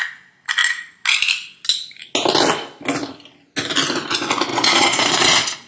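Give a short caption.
Seashells clattering and rattling against one another as they are handled, in a run of bursts with short pauses.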